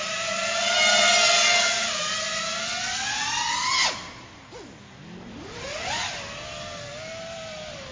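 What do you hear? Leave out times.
The brushless motors and DAL T5040V2 propellers of a 5-inch FPV quadcopter whine with the throttle, heard from the camera on the frame. The pitch climbs to a loud peak, rises again.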